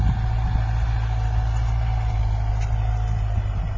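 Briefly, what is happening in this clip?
Kubota MU4501 tractor's four-cylinder diesel engine running steadily under load as it pulls a tine cultivator through the soil.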